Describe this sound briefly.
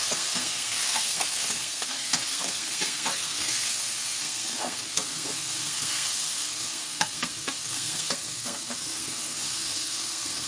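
Diced onion frying in a wok, with a metal spoon clicking and scraping against the pan as it is stirred.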